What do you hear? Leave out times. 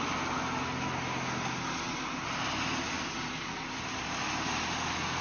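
Heavy truck's diesel engine running steadily under a constant hiss.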